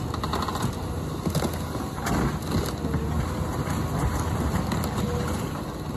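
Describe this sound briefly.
Caterpillar excavator's diesel engine running steadily while it crushes splintering wood debris.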